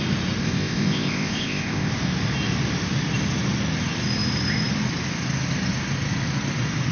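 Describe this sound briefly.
Steady low hum of distant road traffic.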